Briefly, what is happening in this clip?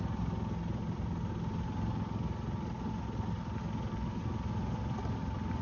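Off-road vehicle's engine running steadily at low speed, heard from the driver's seat as it drives along a rough dirt trail, with a steady whine above the engine drone.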